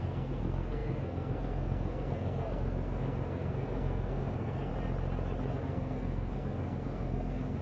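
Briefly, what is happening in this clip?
A passenger boat's engine running steadily under way: a loud, low drone with an even throb, over the rush of the boat's wake along the hull.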